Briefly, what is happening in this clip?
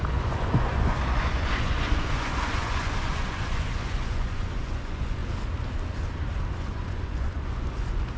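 Snowy city street ambience: a steady low rumble of traffic, with wind buffeting the microphone.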